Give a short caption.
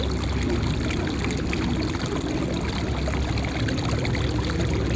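Steady rushing and gurgling of flowing water, with a low rumble underneath.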